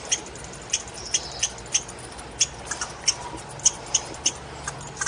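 Squirrels chattering at each other in a quarrel: a rapid, uneven run of sharp, high clicks.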